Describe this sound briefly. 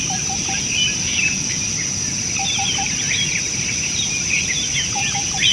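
Outdoor bush ambience: many small birds chirping and calling throughout, over a steady high insect drone.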